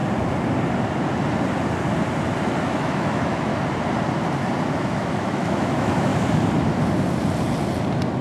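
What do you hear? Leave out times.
Ocean surf breaking: a steady rushing wash of waves that swells louder now and then.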